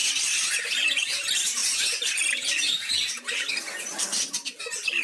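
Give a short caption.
Caged budgerigars chattering and warbling, a dense, continuous stream of high chirps and squawks.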